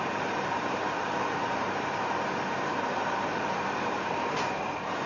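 Metal lathe running under power with its four-jaw chuck spinning, a threading bar taking a pass to cut an 11 TPI internal thread; steady machine noise with a faint whine, and one sharp click about four and a half seconds in.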